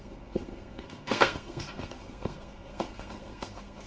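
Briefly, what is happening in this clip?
Cardboard product box being opened by hand, its lid and flaps lifted and the paper-wrapped contents inside handled. It makes scattered light taps and rustles.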